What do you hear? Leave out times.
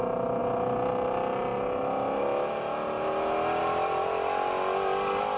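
2017 Ford Shelby GT350's 5.2-litre flat-plane-crank V8 running hard at high revs, heard through an exhaust microphone.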